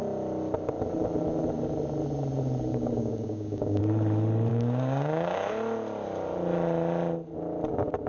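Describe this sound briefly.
Exhaust of a 2010 Hyundai Genesis Coupe 3.8 V6 with muffler and resonator deleted (catalytic converters still in place), heard right at the quad tips while driving. The revs rise and fall several times, with crackling as they drop.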